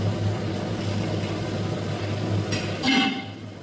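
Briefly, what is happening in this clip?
Salmon pieces sizzling in hot sesame oil in a frying pan, over a steady low hum.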